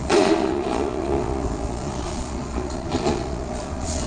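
A sharp knock about a third of a second in, ringing on in the tiled station, then a few lighter knocks and scrapes from a broom and dustpan on the platform. A steady low station rumble runs underneath.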